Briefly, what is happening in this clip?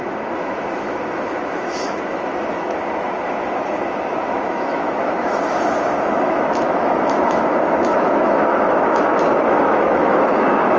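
Airbus A380's four Engine Alliance GP7200 turbofans on final approach, a steady jet rumble with a faint whine that grows steadily louder as the airliner comes nearer.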